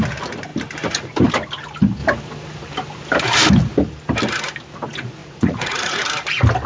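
Sea water slapping and lapping against a small boat's hull: irregular low knocks with a few louder, splashy rushes, the loudest a little past the middle.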